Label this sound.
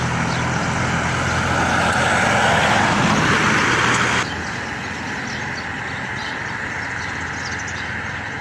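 vehicle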